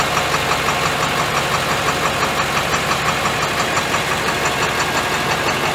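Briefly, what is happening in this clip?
International T444 7.3-litre diesel engine of a bucket truck running steadily at idle while it powers the aerial lift's boom.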